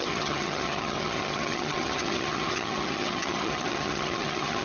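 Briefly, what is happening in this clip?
Steady kitchen hum with scattered clicks and knocks of utensils on cookware.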